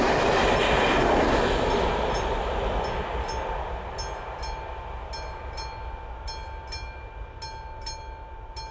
Train and bell, Dolni Pocernice station